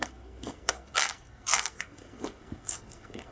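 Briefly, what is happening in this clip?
Close-miked crunching and chewing as raw okra pods are bitten into, a run of irregular crisp bites with wet mouth sounds.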